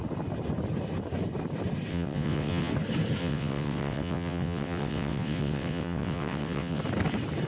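Express train running at speed: a steady, unbroken rumble of the moving coach with rushing wind.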